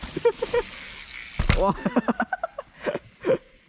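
A mountain bike riding past on a dirt trail, its tyres hissing over the soil, with one sharp thud about one and a half seconds in. Short excited shouts from the riders come over it.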